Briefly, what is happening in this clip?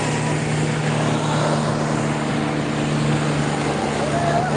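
Two tractor diesel engines, a New Holland 3630 and a smaller blue tractor, running hard and steady under full load as they pull against each other on a chain.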